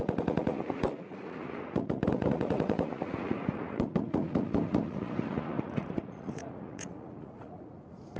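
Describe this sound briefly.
Browning M2 .50-calibre heavy machine guns firing belt-fed bursts of automatic fire.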